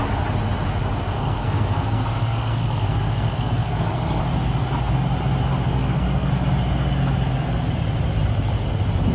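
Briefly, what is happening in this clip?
Grove TM1500 truck crane's diesel engine running as the heavy multi-axle crane drives slowly away.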